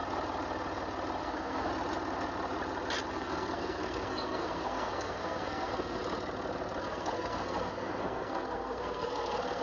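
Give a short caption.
Tractor engine running as the tractor drives across the paddock.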